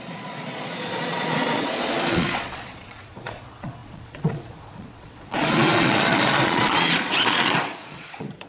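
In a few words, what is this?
impact driver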